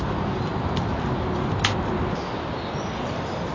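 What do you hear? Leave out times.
Wood fire crackling.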